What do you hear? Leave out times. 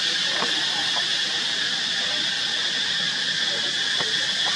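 Steady high-pitched drone of a tropical insect chorus, with a few faint squeaks and small clicks coming and going over it.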